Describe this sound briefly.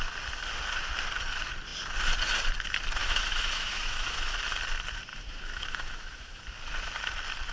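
Skis running fast over groomed snow: a steady hiss and scrape of the ski bases and edges on the piste, with wind buffeting the camera microphone as a low rumble that swells and fades.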